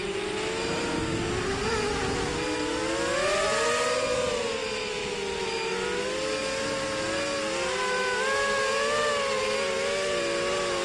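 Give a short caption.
ZMR250 racing quadcopter's four T-Motor 1806 2300kv brushless motors spinning 5x4 props, whining at several close pitches that rise and fall continuously as the throttle changes through the flight, over a steady rush of air.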